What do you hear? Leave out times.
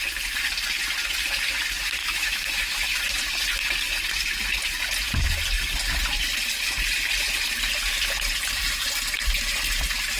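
Water trickling and dripping steadily inside a stormwater catch-basin manhole, with scattered small ticks.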